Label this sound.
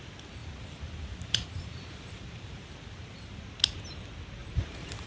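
plant stems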